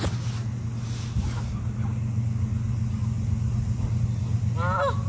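A steady low rumble throughout, with one short goose honk about four and a half seconds in.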